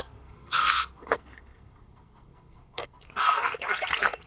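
Water sloshing and splashing in a tub as a hand swishes toys through muddy water: a few short splashes, then a longer bout of swishing with small splatters in the second half.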